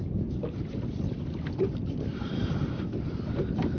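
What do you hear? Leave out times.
Wind buffeting the microphone on an open boat at sea: a steady low rumble, with a few faint small knocks.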